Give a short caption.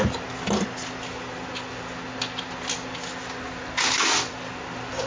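Sheet-metal cover and chassis of a rack-mount audio interface being handled and lifted apart.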